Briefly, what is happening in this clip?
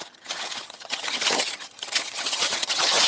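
White paper wrapping crinkling and tearing as hands rip it open and pull it back, with two short lulls.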